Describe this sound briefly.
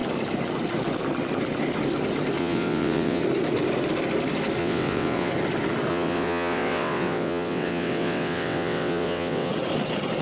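A procession of old Jawa and ČZ motorcycles riding slowly past one after another, many small two-stroke engines running together in a steady, overlapping din.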